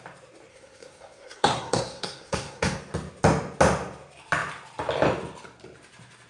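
Cooked mud crab shells being cracked open at a dining table. Starting about one and a half seconds in, about ten sharp, irregularly spaced knocks come in a little over three seconds.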